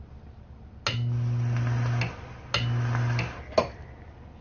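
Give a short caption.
A 24 V AC relay on a mains-powered home-built e-cigarette mod clicking in and out as it is fired.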